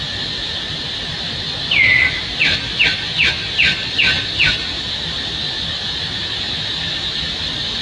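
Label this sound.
animal calls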